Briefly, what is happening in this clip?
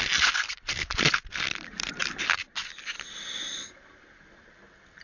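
Underwater sound of scuba diving: many sharp clicks, knocks and scrapes of the camera housing being handled against gear.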